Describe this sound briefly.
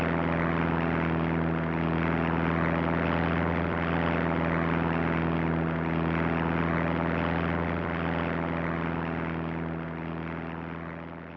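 Light floatplane's propeller engine heard from inside the cabin.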